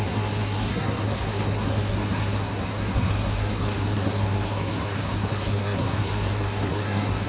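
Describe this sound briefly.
Cessna 152's four-cylinder Lycoming O-235 engine and propeller running steadily in flight, heard inside the cockpit as a loud, even drone with a strong low hum and airflow noise.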